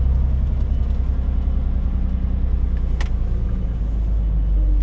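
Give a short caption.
Scania S460's 13-litre six-cylinder diesel engine running at low revs, heard from inside the cab, its pitch rising and falling as the truck manoeuvres slowly. Scattered short clicks and knocks over the engine rumble.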